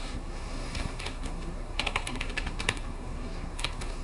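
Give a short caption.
Typing on a computer keyboard: scattered keystrokes in short runs.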